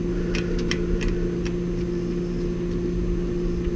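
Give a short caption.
A steady low hum.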